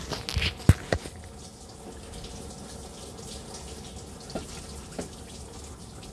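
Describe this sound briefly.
Engine coolant draining out in a steady trickle of liquid.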